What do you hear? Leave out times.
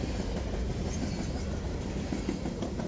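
CSX freight train of covered hopper cars rolling past, its wheels clattering steadily over the rails.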